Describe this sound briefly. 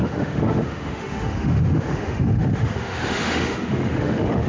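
Wind buffeting the microphone over the running noise of a moving road vehicle, uneven and gusty.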